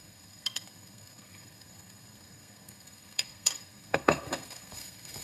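Minced meat frying in a pan with a faint, steady sizzle that grows a little stronger after about five seconds. A few sharp clinks of a spoon against a ceramic bowl come once near the start and in a quick cluster about three and a half to four and a half seconds in, the loudest sounds here.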